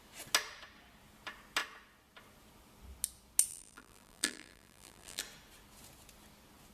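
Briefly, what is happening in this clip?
Irregular sharp clicks and light metallic knocks, about a dozen of them, as hands fasten a boot hoist's strap and clip onto the metal frame of a folded powerchair.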